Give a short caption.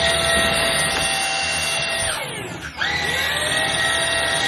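Xiaomi Jimmy JV51 cordless stick vacuum running with a steady high whine as it sucks up spilled salt from a hard wooden floor.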